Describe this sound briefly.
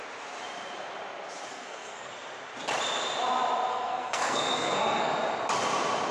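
Badminton rackets striking a shuttlecock in a rally.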